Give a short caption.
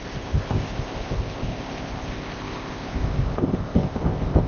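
Steady rushing roar of the Krimmler Ache, the mountain river of the Krimml Waterfalls, with wind rumbling on the microphone.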